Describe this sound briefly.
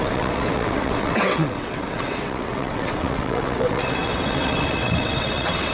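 A mobile crane's engine running with a steady low hum while it holds a fibreglass pool shell in the air.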